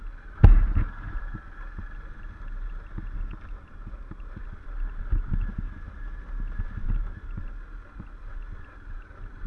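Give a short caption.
Honda CBF150 motorcycle's single-cylinder engine running as it is ridden along a rough dirt track, its pitch rising and falling with the throttle, under a steady low wind rumble on the helmet camera. Several loud thumps from the bumps come through.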